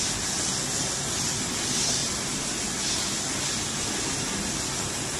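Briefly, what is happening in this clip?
Spool winding machine running steadily as it winds PET film onto a core under a pressure roller: a steady high hiss over a low machine hum.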